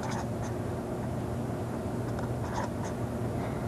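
Marker pen writing on a paper pad: a few faint, short strokes, over a steady low hum.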